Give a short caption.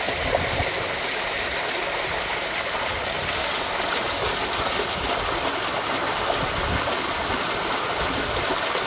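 Garden-pond fountain pump churning the water: a steady rush of splashing, gurgling water.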